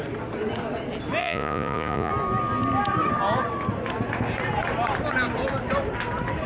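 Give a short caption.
Voices of spectators and players calling out and chattering around a youth baseball diamond.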